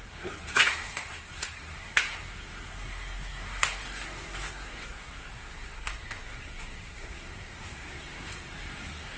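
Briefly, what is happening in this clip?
Protective plastic wrapping and tape being pulled and cut off a bicycle frame by hand: scattered crinkles and sharp clicks.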